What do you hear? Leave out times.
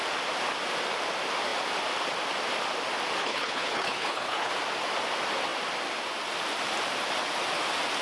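Rain-swollen creek rushing over rocks in whitewater rapids.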